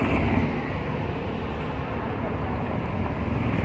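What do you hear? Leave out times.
Road traffic passing.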